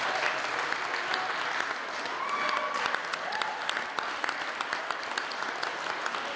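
Audience applauding steadily, dense clapping throughout, with a few brief voices calling out above it.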